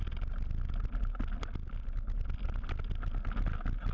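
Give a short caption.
Trek Remedy 9 full-suspension mountain bike descending a rough dirt trail at speed: a steady rush of wind on the camera microphone with constant rattling clicks and knocks from the bike and tyres over the ground.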